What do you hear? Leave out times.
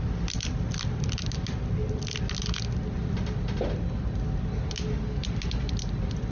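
Irregular small clicks, crackles and rustles of things being handled, over a steady low hum.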